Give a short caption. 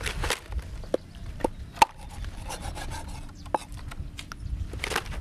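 A cleaver cutting raw stingray on a wooden chopping block: the blade scrapes and slides through the flesh, with several sharp, irregular knocks of the blade on the wood.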